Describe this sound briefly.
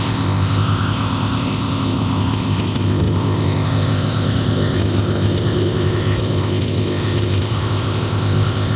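Two-stroke engine of a Kubota GC-S500 self-propelled grass mower running steadily under load while it mows overgrown grass.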